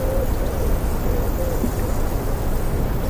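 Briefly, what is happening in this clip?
Steady wash of breaking ocean surf.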